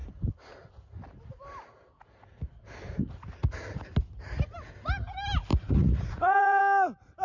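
Kids shouting and calling out while running, ending in two long, held, high-pitched calls. Wind rumbles on the phone's microphone as it is carried at a run, and there are a couple of sharp knocks midway.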